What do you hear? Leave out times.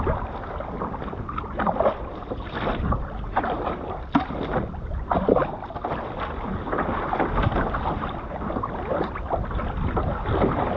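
Sea water splashing and gurgling against the hull and outrigger float of a Kamanu Composites one-person outrigger canoe as it is paddled through choppy water, with irregular splashes from the waves and the paddle strokes.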